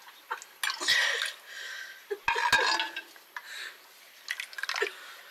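Metal cooking pots and utensils clanking and scraping: two loud, ringing clanks, about half a second in and near two and a half seconds in, with small soft knocks between.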